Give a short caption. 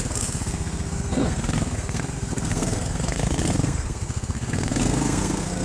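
Trial motorcycle engine revving up and down in repeated bursts under load while climbing a steep slope.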